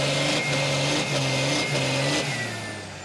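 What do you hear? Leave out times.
Valtra 8550 tractor's diesel engine running flat out under heavy load while pulling a sled, with a steady high whistle above the engine note.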